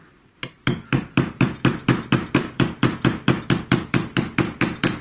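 Small ball-peen hammer tapping rapidly and evenly, metal on metal, about five light taps a second, driving the gas-tube pin into an AR-15 gas block.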